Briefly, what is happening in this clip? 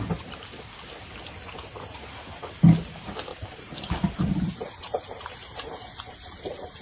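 A dog eating from a food bowl on the ground.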